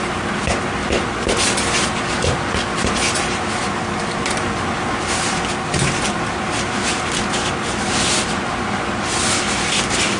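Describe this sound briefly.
Hands handling a high-density foam kneeling pad.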